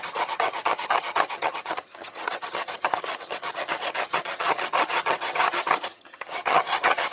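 Clear plastic model-aircraft canopy rubbed back and forth over coarse 100-grit sandpaper in quick, even scraping strokes, several a second, with brief pauses about two seconds in and about six seconds in. The canopy's edge is being sanded down so it sits snugly on the curved fuselage.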